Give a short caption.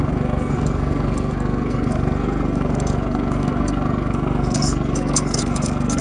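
A steady, even engine drone on a fishing boat.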